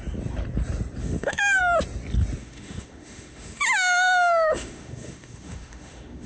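Bengal cat meowing twice: a short meow about a second in, then a longer meow that starts high and falls in pitch. A soft low bump comes between them.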